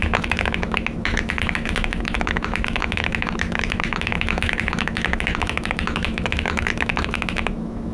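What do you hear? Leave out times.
Fast, continuous typing on an OwLabs Mr. Suit custom mechanical keyboard with lubed, TX-filmed JWK Moss switches in a POM plate, GMK Botanical keycaps and a foam- and tape-modded case: a dense run of key clacks with a few brief pauses.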